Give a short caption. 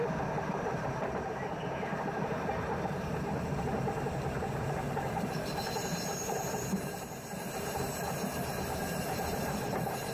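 Electric traction motor of a Budapest HÉV MX/A suburban train whining under power over the steady rumble of wheels on rail.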